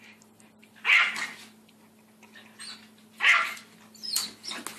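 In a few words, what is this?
puppy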